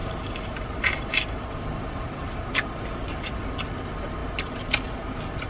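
Chewing a fried corn dog coated in crunchy potato cubes: scattered short crisp crunches and mouth clicks over a steady low background rumble.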